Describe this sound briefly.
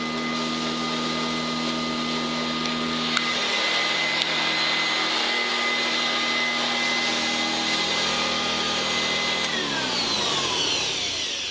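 Sanitaire SC886 commercial upright vacuum running with a steady motor whine.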